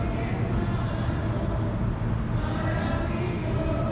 church singers rehearsing, Houston, Texas - church singers
*Binaural* Heard this group practicing from outside a classroom just after voting. I don't speak spanish, and don't recognize the hymn, but will say that hearing/seeing this group in this candid way calmed me right down after waiting in line for three hours to vote with too many other people.
Church Audio CA14>Tascam DR100 MK2